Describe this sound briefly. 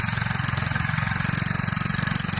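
Small engine of a vintage David Bradley walk-behind tractor running steadily under way, growing slightly fainter as it pulls away. It runs smooth, with no missing, stuttering or knocking: the sign of an engine in good running order.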